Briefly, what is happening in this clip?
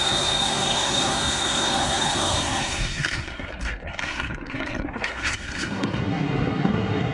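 CH-47 Chinook tandem-rotor helicopter hovering low over water, its rotors and engines making a dense steady noise. The sound changes abruptly several times as different shots follow one another, with gusty stretches in between.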